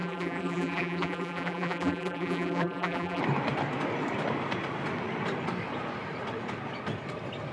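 Miniature-railway passenger coaches rolling past close by, their wheels clicking steadily over the rail joints. The sound eases off near the end as the train draws away.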